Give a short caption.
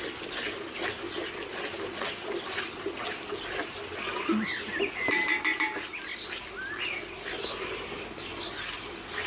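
Small birds chirping over and over.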